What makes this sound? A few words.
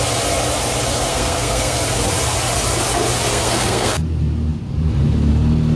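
tap water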